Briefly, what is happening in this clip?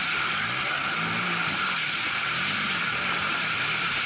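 Quad bike engine revving up and down as it fords a shallow river, under loud, steady water rushing and splashing.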